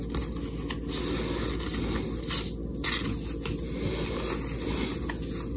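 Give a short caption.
A stack of cardboard trading cards being thumbed through by hand: faint sliding and rubbing of card on card, with scattered light flicks and clicks as the cards are moved.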